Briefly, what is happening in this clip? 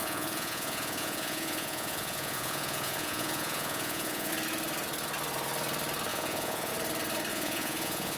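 HighTex MLK600 programmable industrial sewing machine running its automatic cycle, stitching heavy ratchet-strap webbing at high speed.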